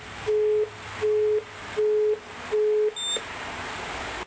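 Station help point intercom sounding a row of short, even low beeps, about three every two seconds, marking the end of its automated announcement; the beeps stop about three seconds in, leaving steady background noise.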